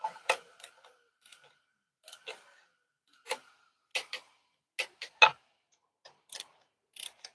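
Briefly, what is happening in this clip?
Hand torque wrench ratcheting in quick runs of clicks with short pauses between, as the module bolts are run down to 25 pounds torque in the DT12 transmission's aluminium housing.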